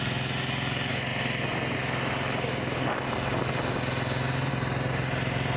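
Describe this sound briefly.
Snowmobile engine running at a steady cruising speed, a continuous drone.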